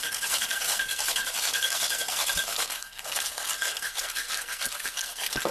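Ice rattling hard and fast inside a metal cocktail shaker being shaken by hand.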